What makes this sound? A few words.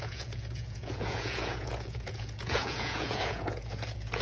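sponge paste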